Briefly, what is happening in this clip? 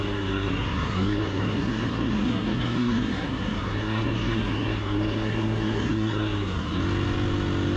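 Off-road motorcycle engine running under constantly changing throttle on a dirt trail, its pitch rising and falling.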